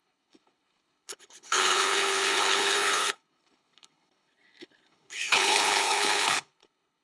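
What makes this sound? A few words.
cordless drill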